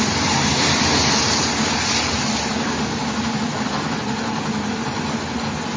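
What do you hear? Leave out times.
Electric potter's wheel motor running steadily with a low hum while the wheel spins.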